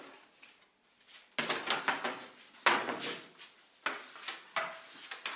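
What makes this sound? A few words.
bread peel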